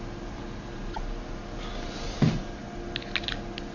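A few quick, faint plastic clicks from fingers handling a small USB-stick spy camera, over a steady low hum.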